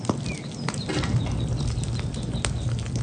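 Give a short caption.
Live oak and charcoal fire crackling, with irregular sharp pops and snaps.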